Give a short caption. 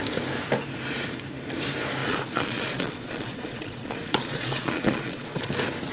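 A hand squeezing and mixing flour into soft, wet yeast dough in a plastic bowl: a soft rustling and squishing.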